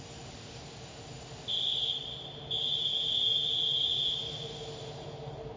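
A shrill, steady high-pitched warning signal sounds twice, a short blast then a longer one that fades away, as a train approaches the platform. A steady low hum runs underneath.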